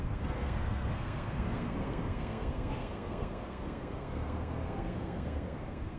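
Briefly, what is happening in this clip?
City street traffic: cars passing close by with tyre and engine noise swelling and fading.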